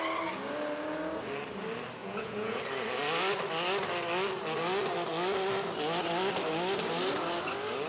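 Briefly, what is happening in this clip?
BMW drift cars revving hard, engine pitch climbing and dropping again and again, with tyres squealing and skidding as they drift and spin donuts. The E30's naturally aspirated 4.6-litre V8 is among the engines heard.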